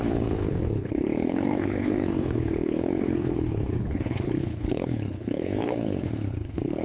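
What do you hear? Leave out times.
Apollo X18 125cc pit bike's single-cylinder four-stroke engine revving up and down repeatedly under throttle as it is ridden in wheelies.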